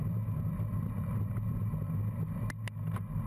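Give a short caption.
Steady, loud low rumble of wind buffeting the microphone of a camera mounted on a racing bicycle riding in a pack, with a few brief crackles and dropouts.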